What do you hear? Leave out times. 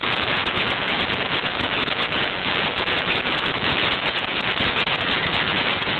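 Audience applauding loudly and steadily, a dense clatter of clapping.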